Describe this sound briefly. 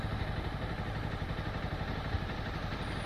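Motorcycle engine running steadily.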